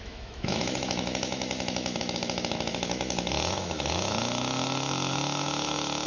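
A used Hitachi two-stroke chainsaw starts about half a second in and runs briefly at a fast, uneven idle. Near the middle it is throttled up, and it holds a steady higher engine speed to the end.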